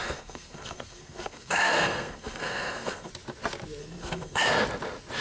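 Two heavy breaths, loud puffs of air about three seconds apart, with faint clicks and scrapes of a hand screwdriver turning a screw into a metal blank cover plate between them.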